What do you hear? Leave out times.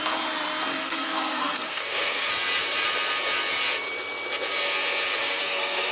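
Power grinder grinding down the heads of huck rivets so a bracket sits flush, its motor whine shifting in pitch under load.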